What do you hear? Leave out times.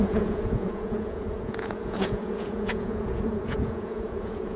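A swarm of bees buzzing steadily in a dense drone around their comb as it is cut open, with a few short sharp clicks and knocks.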